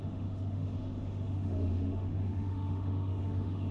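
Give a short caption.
Doosan DX180 excavator's diesel engine running steadily under load as the bucket digs into a dirt pile, with a whine from the hydraulics that comes and goes as the boom and bucket are worked. Heard from inside the operator's cab.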